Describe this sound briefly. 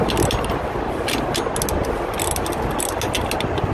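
Hand socket ratchet clicking in short runs of quick strokes as a fender-bracket bolt is turned, a bolt that is hard to loosen. Wind rumbles on the microphone underneath.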